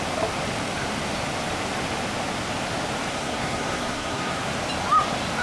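Steady rushing of a shallow stream pouring over rock slabs and small cascades. Near the end a few short, high calls break in over the water.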